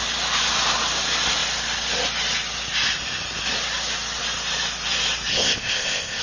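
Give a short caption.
Pressure washer jet spraying against the sheet-metal grille of a John Deere B tractor, a loud steady hiss, blasting off paint loosened by electrolysis.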